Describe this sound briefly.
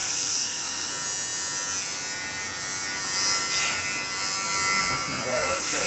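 Electric dog grooming clippers running with a steady buzz while trimming the hair at the corner of a dog's eye.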